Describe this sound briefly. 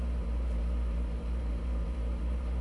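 A steady low hum runs throughout.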